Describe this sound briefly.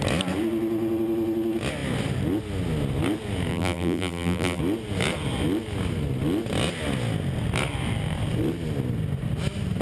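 Motocross bike engines revving up and down over and over, the pitch rising and falling in quick sweeps, several engines overlapping, with scattered knocks and rattles.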